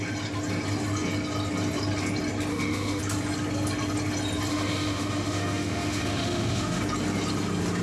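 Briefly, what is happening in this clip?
Marine aquarium water circulating and trickling, stirred by the powerheads, over a steady low hum from the pumps.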